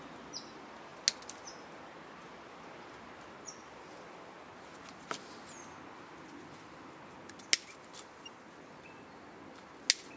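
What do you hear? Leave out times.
Strands of galvanised chicken wire snapping one at a time as they are cut with a wooden-handled cutter blade.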